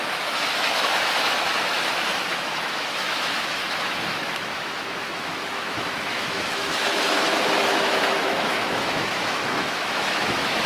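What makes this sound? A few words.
waves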